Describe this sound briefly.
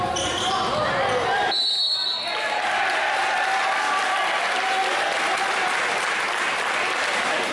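Crowd and players' voices echoing in a gymnasium during a basketball game, with a basketball bouncing on the hardwood court throughout.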